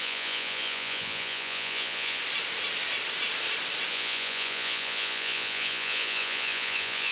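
Birds calling: short, high chirps repeated about twice half a second in runs, busier in the second half, over a steady outdoor background rush.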